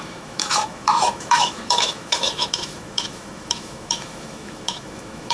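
Spoon scraping and clinking against the bowls as beaten egg mixture is scraped out over chopped vegetables: an irregular run of light, sharp clinks, some with a short ring.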